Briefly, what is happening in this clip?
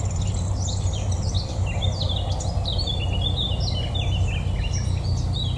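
Small songbirds chirping and singing busily over a low steady rumble.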